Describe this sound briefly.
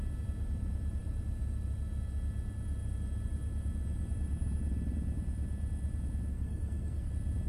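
Helicopter in steady flight: a loud, unchanging low drone with several thin, steady high-pitched whining tones above it.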